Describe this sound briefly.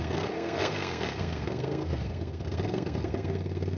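Custom Triumph motorcycle's parallel-twin engine revved hard over and over, the pitch climbing and falling in repeated waves.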